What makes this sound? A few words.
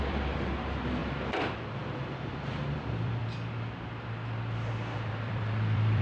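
car engine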